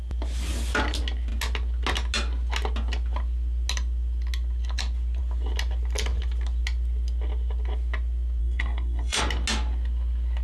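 Small metal lock and latch on a wooden chest being worked by hand: a run of light metallic clicks and rattles, ending in two sharper clicks close together, over a low steady hum.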